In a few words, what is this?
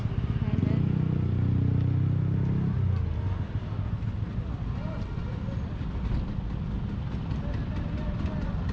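vehicle engine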